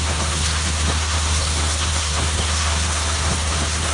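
Oilfield workover rig's engine running at a steady low drone, with a constant hiss of water jetting out around the pipe at the wellhead. The downhole motor and drill bit are being test-run on pumped fluid.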